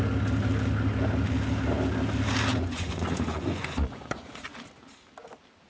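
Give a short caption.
Open safari vehicle's engine running with a steady low hum.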